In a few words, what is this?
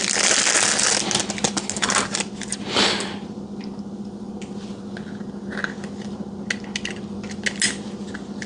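plastic wrapping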